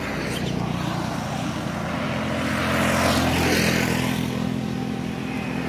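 A motor vehicle passing, its engine hum swelling to its loudest about halfway through and then easing off.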